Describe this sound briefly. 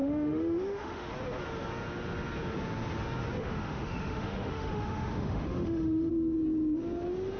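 Kartcross's Suzuki 600 motorcycle engine running hard on track, heard from the cockpit.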